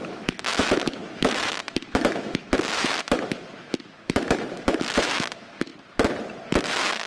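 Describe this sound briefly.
Firestar Neon Knights 16-shot consumer firework cake firing its shots in quick succession: a steady run of sharp bangs from tubes launching and stars bursting, each trailing off in a brief crackling hiss.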